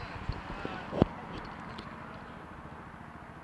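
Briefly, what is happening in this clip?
Motorcycle engine running as the bike slows and rolls in among parked bikes, with wind and road noise.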